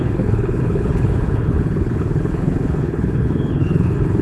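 Motorcycle engine running steadily under way, a dense low pulsing rumble with a few faint short high tones in the background.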